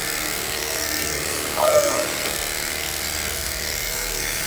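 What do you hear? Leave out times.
Electric dog clippers fitted with a snap-on comb attachment running steadily as they trim a Yorkshire terrier puppy's rear.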